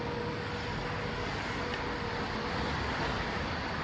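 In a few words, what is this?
ambient noise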